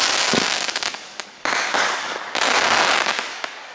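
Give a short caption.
A multi-shot aerial firework firing.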